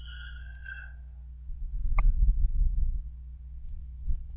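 Steady low electrical hum on the microphone line, with one sharp click about two seconds in, as the slide is advanced.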